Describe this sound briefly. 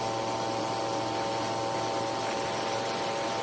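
Storch STOL light aircraft's engine and propeller running steadily at high power through the take-off run and climb-out, with wind rushing over the wing-strut-mounted microphone.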